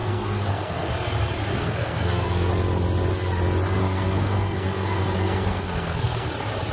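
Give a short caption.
Quad bike (ATV) engine running under way on sand, holding steady revs with its note stepping up and down.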